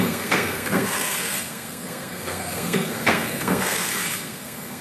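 Rotary automatic pouch filling machine for marinated meat running: mechanical clacks and clicks, with a burst of compressed-air hiss about every two and a half seconds.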